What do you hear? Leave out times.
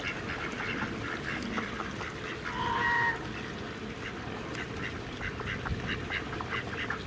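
Domestic ducks and geese calling.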